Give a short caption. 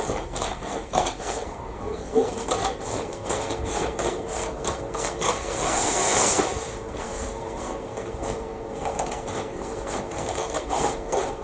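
Scissors cutting through roller-blind fabric: many short, faint snips.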